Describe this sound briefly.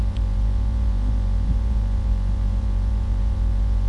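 Steady electrical mains hum with its overtones in the audio line, broken by a few faint clicks.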